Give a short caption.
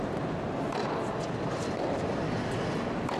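Tennis ball struck by rackets and bouncing on a hard court in a practice rally: a string of sharp pops.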